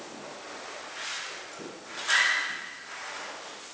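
Hall room noise before the brass ensemble begins playing: faint shuffling, then one brief sharp noise with a short high squeak about two seconds in, like a chair creak or a stand being moved.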